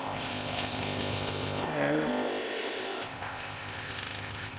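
Off-road buggy engine revving loud on a dirt track. Its pitch climbs and holds high, then drops away about three seconds in.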